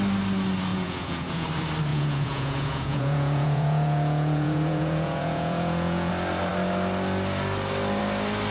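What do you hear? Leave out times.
Race car engine heard from inside the cockpit, held at high revs with its pitch rising and falling through the bends.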